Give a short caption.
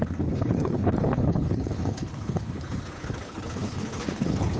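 Swaraj 735 XT tractor's diesel engine idling close by, a steady low running.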